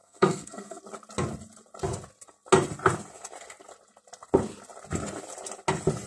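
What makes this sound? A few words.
spatula in pot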